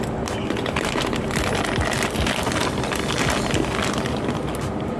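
Plastic snack bag of fish crackers crinkling as a hand grips it and reaches inside, a dense run of crackles that is thickest through the middle.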